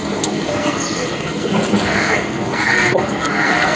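A few short, harsh bird calls about one and a half to two and a half seconds in, over a low background, followed just after two and a half seconds in by one sharp, loud knock.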